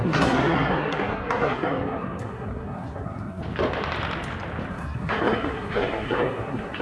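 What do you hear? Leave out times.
Heavy gunfire and explosions in urban street fighting, shots crackling in dense clusters with long echoes off the buildings.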